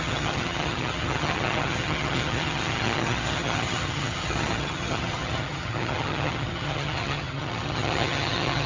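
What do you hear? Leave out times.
Double-stack intermodal freight train rolling past, a steady rumble of wheels on rail.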